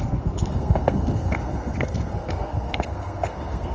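Wind buffeting the microphone in a continuous low rumble, with a scatter of short sharp clicks and taps about twice a second.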